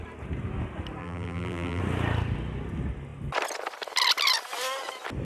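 A motor vehicle's engine rumbles and swells, loudest about two seconds in, as it passes on the road. Near the end the sound cuts abruptly to a burst of high, wavering tones with no low rumble, lasting under two seconds, then drops back.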